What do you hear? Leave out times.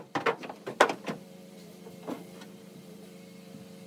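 Cordless drill driving screws into 2x4 lumber.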